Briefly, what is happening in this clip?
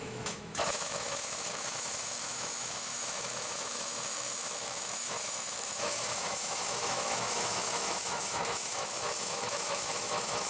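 Arc welding on the steel frame of a riding mower.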